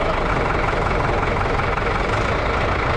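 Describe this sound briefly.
Sonalika tractor's diesel engine running steadily while the tractor drives, picked up close from the bonnet beside the exhaust stack.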